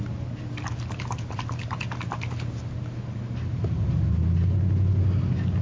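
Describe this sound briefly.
Desk handling noise.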